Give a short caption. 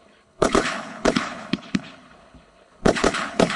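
Blackboxx Sauron 13-shot, 30 mm consumer firework battery firing.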